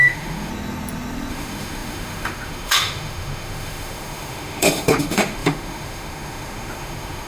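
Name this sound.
cooktop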